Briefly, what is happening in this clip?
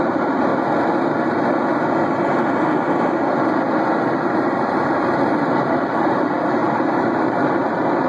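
Wooden tree-trunk blast furnace blowing a long horizontal jet of flame out of a side opening: a loud, steady rushing noise of burning gas at an even level.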